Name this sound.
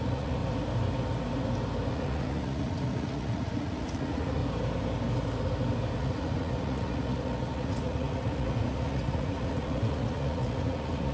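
machine hum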